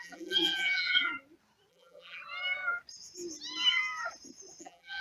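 Hungry cats and kittens meowing for food, a string of drawn-out meows one after another with short gaps between them.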